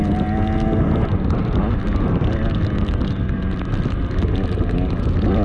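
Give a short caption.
KTM 300 XC two-stroke dirt bike engine under way, revving up and falling back again and again as the throttle is worked through the corners and straights, with a steady low rumble of wind on the camera microphone.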